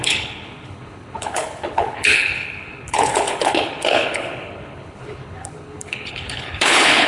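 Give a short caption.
Marbles and small balls clattering and rolling down wooden marble-run tracks, in repeated bursts of rattling clicks with quieter gaps between.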